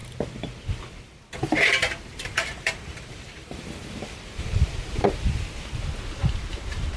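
A live snakehead fish being handled for cleaning, knocking on a wooden chopping board and clattering in an aluminium basin, loudest about one and a half seconds in, with scattered knocks and low thumps after.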